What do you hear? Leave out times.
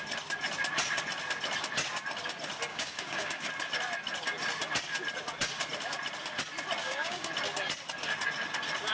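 Antique single-cylinder stationary gas engine, a hopper-cooled putt-putt engine with heavy flywheels, running steadily with a continuous train of rapid knocks from its firing and valve gear.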